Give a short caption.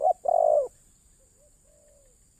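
Spotted dove cooing.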